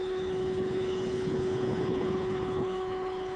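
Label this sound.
machinery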